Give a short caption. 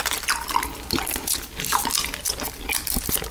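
Close-miked chewing and crunching of candy, with wrapper crinkling in between.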